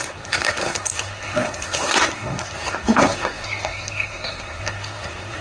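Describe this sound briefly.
Utility knife cutting through the packing tape on a cardboard box: scattered short scrapes and taps.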